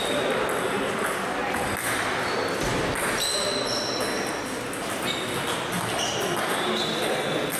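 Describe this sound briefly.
Table tennis balls ticking off bats and tables in irregular rallies across several tables, with a brief high ping on many of the bounces. The hits ring in a large, echoing sports hall over a steady murmur of voices.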